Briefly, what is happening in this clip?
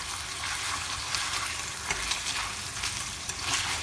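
Skin-on chicken pieces sizzling in oil in a stainless steel frying pan. Wooden chopsticks turn them.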